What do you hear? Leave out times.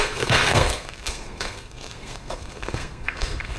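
Paper wrapping being pulled and torn off a small clamp by hand: irregular crinkling and tearing.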